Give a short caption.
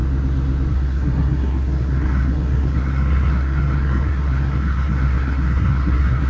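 2017 Ford Mustang's 5.0 L V8 idling steadily, heard from inside the cabin.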